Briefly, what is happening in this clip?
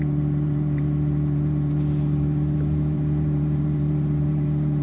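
BMW M4 Competition's twin-turbo 3.0-litre inline-six idling at a steady speed, with no revs, and faint light ticks over the idle.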